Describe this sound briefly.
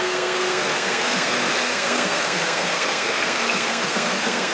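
Steady rush of water from a wide curtain waterfall pouring over a long wall and splashing into a shallow pool.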